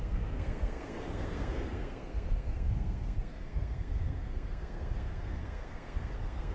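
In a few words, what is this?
ocean waves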